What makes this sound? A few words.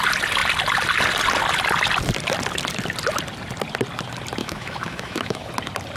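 flowing water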